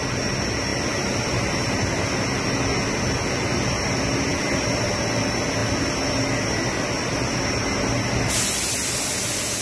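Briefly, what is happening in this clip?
Mono-layer blown film extrusion line running: a steady machine and blower noise with a few thin, steady high whines.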